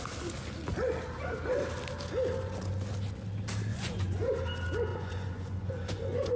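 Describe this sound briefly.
Young American bandogge mastiff pup giving about a dozen short, high yelping barks in excited prey drive while chasing and grabbing a tug toy.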